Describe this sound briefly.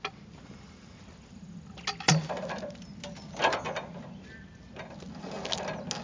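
Scattered clicks and clanks from handling a log on a Wood-Mizer LT15 portable sawmill.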